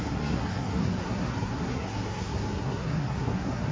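Steady low rumble of road traffic going by on a busy street.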